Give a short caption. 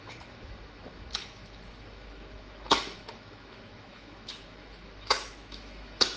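Mukbang eating sounds.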